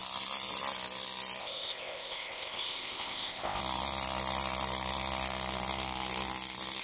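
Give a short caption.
Pneumatic needle scaler running steadily against a rusty steel axle housing, its needles hammering off flaky scale rust.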